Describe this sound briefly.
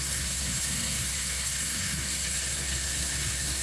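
Lego Power Functions electric motor spinning a Lego Technic wheel through plastic gears.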